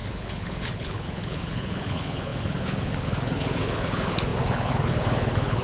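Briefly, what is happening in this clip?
Outdoor ambience.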